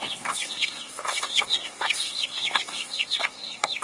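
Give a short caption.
Bantam chickens.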